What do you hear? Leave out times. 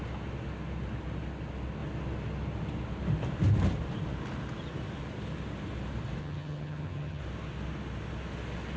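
Steady low drone of a car's engine and tyres heard from inside the moving car, broken by a few short thumps.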